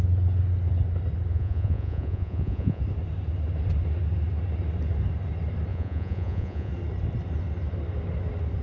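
Steady low rumble of a diesel-hauled passenger train running along the far shore of a wide river, with wind buffeting the microphone.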